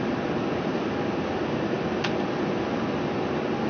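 Steady whirring hum of a desktop PC's cooling fans, with a single sharp keyboard keypress click a little under two and a half seconds in.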